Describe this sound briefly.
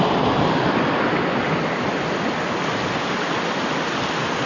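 Shallow, rocky creek rushing over stones in a steady wash of water.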